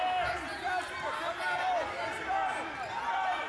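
Shoes squeaking on the wrestling mat in a string of short rising-and-falling squeaks as the wrestlers scramble, over a background murmur of voices.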